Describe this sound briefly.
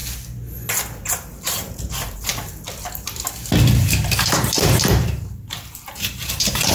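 Engine oil draining from a Suzuki GSX-R1000 into a plastic drain tray: irregular splashing and dripping in bursts, a few of them louder.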